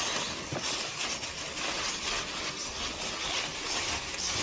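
Thin plastic grocery bags crinkling and rustling as they are handled and pulled out of a plastic cooler box, a continuous crackle.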